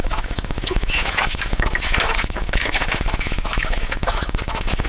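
Paper rustling and handling as the drawing sheet is changed for a blank one. There are a few hissy rustles spread through it.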